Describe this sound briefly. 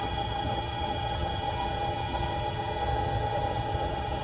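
Canon Selphy CP1300 dye-sublimation photo printer at work: a steady motor whine with a few fixed tones runs in two long stretches.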